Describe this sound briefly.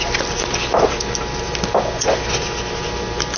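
A small screwdriver and small metal parts clicking and tapping as they are handled at a workbench: scattered light clicks throughout.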